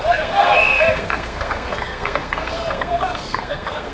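Several voices shouting and calling out during open rugby play, loudest in the first second, with short light taps underneath.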